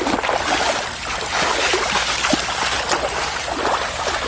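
Shallow river water sloshing and splashing as someone wades through it, over a steady rush of flowing water.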